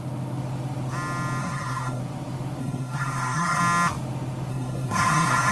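Smartphone vibrating with an incoming call: three buzzes, each about a second long and a second apart, over a low steady hum in the car cabin.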